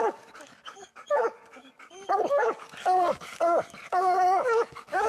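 Two coonhounds tree-barking at the base of a den tree, the bark of hounds that have a raccoon treed. The barks come in a steady run of about two a second, with one longer drawn-out bawl a little past the middle.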